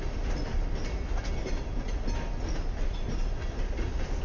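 Freight train rolling past close by: two Heart of Georgia Railroad diesel locomotives pulling covered hopper cars. It makes a steady low rumble, with wheels clicking over the rail joints.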